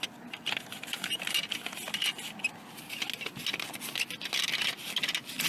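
A paper banknote crinkling and tapping as it is handled and pushed at a drinks vending machine's bill slot, in irregular crisp clicks and rustles; the machine is not taking the note.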